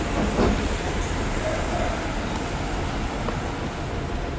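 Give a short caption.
City traffic noise: a steady low rumble of passing vehicles.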